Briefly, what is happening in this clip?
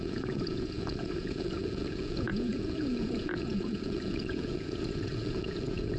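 Muffled underwater rumble heard through a GoPro held below the sea surface, with a few faint ticks, after a splash as it goes under.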